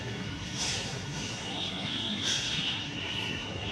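Outdoor background noise: a steady low hum with a high, thin trill that runs for a second or so from about halfway, and two brief hissing rustles, about a second in and again near two and a half seconds.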